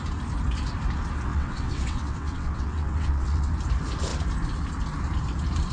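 Water pouring from a plastic watering can onto leafy plants and soil in a raised bed, a steady spatter with small drips and ticks. A steady low rumble runs underneath.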